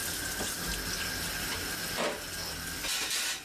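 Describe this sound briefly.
Water running from a kitchen tap into a stainless-steel sink, with a few light knocks.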